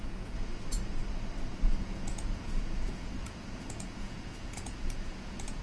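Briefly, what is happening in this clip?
Scattered sharp clicks, about seven at irregular intervals, over a steady low hum.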